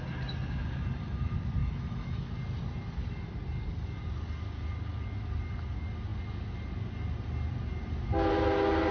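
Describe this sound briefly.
A CSX GE ES44AC diesel freight locomotive's air horn sounding the grade-crossing signal: two long blasts, a short one and a final long one, as the train approaches.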